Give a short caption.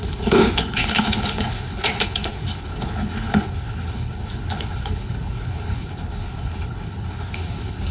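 Typing on a Logitech wireless keyboard.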